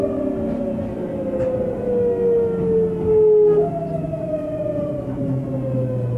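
Tokyu 7700 series electric train's VVVF inverter and traction motors whining, heard from the front car. The pitch falls steadily, typical of the train slowing under braking, and jumps back up about three and a half seconds in and again near the end as the inverter changes mode.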